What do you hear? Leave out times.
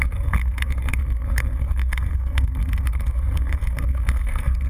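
Wind buffeting and ride vibration on a GoPro HD mounted on a mountain bike riding a rough dirt track: a loud, steady low rumble with constant small knocks and rattles from the bumps.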